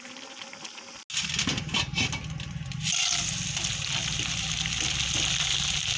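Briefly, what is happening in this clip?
Hot oil sizzling in a wok as colourful dried snack pellets (fryums) deep-fry, with scattered light clicks as they are stirred with a wire skimmer.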